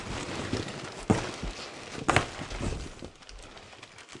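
Polystyrene packing peanuts and clear plastic product bags rustling and crinkling as hands rummage through a cardboard box, with two sharp clicks, the louder a little over two seconds in. The rustling dies down near the end.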